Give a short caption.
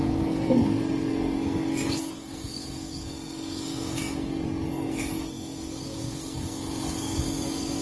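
High-speed dental air-turbine handpiece running with a steady high whine and hiss, grinding an upper front tooth during crown preparation.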